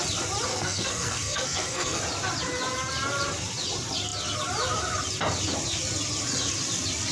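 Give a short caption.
Potato chips frying in hot oil in a small steel bowl, a faint steady crackling sizzle. A few short animal calls sound over it.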